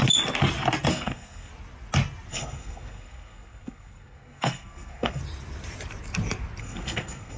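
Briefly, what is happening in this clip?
Small cups knocked and slid on a hard board as they are shuffled.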